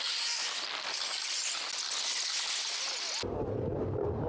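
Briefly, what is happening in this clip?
Steady wind and road rumble picked up by a bike-mounted camera's microphone while cycling, with a few light clicks.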